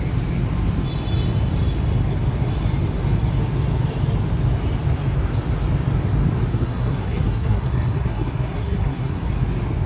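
Steady rumble of road traffic, with no single event standing out.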